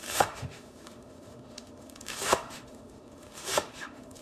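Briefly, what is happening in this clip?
A chef's knife chopping a bundle of fresh herbs on a wooden cutting board.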